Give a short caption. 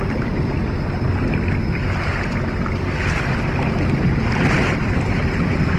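Steady rumble of a small boat under way, with wind on the microphone and water washing and splashing along the hull.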